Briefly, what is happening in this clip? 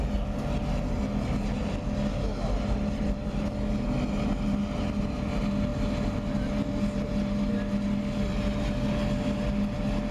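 Biomass sawdust burner firing a long flame: a loud, steady rush of burning and blown air with a constant low hum and a thin whine held underneath.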